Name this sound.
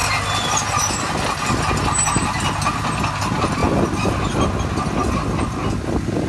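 construction machine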